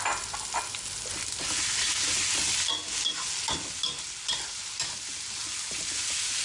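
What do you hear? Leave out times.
Pork belly, chilies and garlic sizzling in hot oil in a metal wok, stirred with a metal spatula that scrapes and knocks against the pan.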